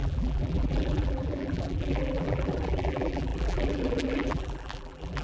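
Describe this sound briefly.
Mountain bike rolling fast over a dirt trail, heard from a handlebar camera: wind buffeting the microphone over the rumble of knobby tyres on dirt, with rattles and knocks from the bike.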